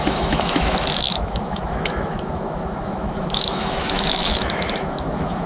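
Spinning feeder reel being cranked as a hooked fish is reeled in, its mechanism clicking and rattling. Two short bursts of hiss come about half a second in and again around three seconds in.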